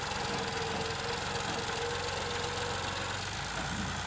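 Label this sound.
tractor engine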